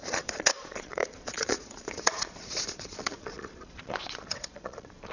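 Close-up sipping of cola through a straw from a paper cup, draining the last of it: a string of small mouth and swallowing clicks with a couple of short airy slurps.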